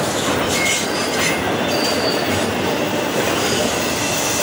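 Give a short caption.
Loaded double-stack intermodal container cars rolling past at speed: a loud, steady noise of steel wheels on the rails with clatter and brief, thin wheel squeals.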